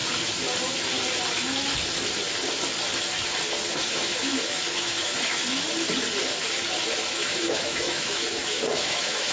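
Water running steadily from a kitchen tap into a sink, with two light knocks late on.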